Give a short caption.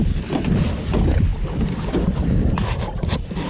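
Irregular knocks and thumps of someone moving about on a small fishing boat and handling gear, with wind on the microphone.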